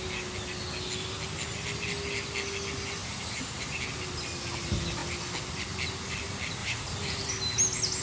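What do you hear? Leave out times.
Outdoor ambience: small songbirds chirping and trilling in short bouts over a steady low background noise.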